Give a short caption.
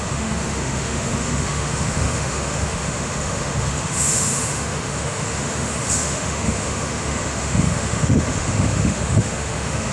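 2005 International 4300 truck's diesel engine running steadily while the knuckle boom's hydraulics swing the boom and open the grapple.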